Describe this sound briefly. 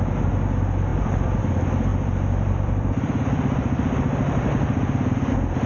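Motorcycle engine running steadily under the rider, heard from on the bike, its pitch shifting slightly a couple of times, with road traffic around it.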